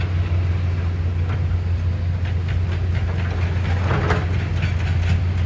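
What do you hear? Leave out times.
Hitachi hydraulic excavator's diesel engine running steadily, with occasional knocks and clanks as it digs and moves on its steel tracks.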